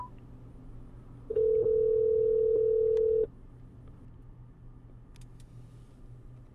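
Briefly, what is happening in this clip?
Telephone ringback tone played through a Mercedes E-Class's hands-free speakers while an outgoing Bluetooth call connects.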